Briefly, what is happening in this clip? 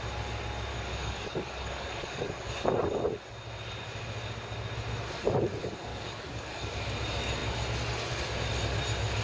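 Irish Rail 201 class diesel locomotive (EMD JT42HCW, 12-cylinder two-stroke EMD 710 engine) pulling away under power with a passenger train.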